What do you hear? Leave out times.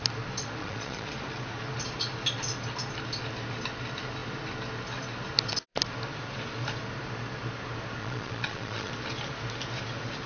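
A wire whisk beating flour and water into tempura batter in a plastic bowl.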